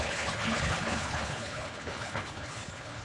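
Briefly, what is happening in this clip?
Toilet flushing.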